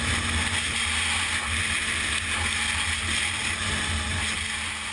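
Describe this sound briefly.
Wind rush and engine noise picked up by a helmet-mounted camera on a Kawasaki sport bike riding at freeway speed, with a deep steady rumble.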